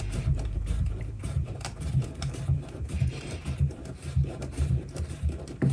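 Tapered body reamer twisted by hand into the plastic roof of a 1/18-scale RC truck body, cutting a small hole: faint, irregular scraping and clicking, with low handling knocks.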